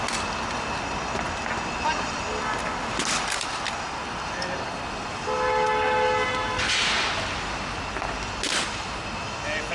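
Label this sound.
drill commands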